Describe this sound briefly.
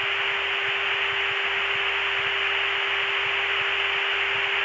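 Steady radio static hiss on the cockpit radio audio, narrow in range like a voice channel, with a constant low hum tone under it: the channel is open but nobody is talking.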